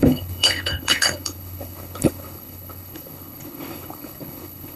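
Metal spoon clinking and scraping against a ceramic bowl of mashed potato: a quick run of about five ringing clinks in the first second and a half, then quiet.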